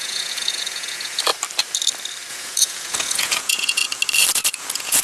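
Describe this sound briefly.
Light metallic clicks and scrapes of parts and hardware being handled.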